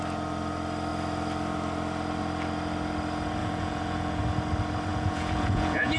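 An engine idling steadily, a constant hum with a fixed pitch.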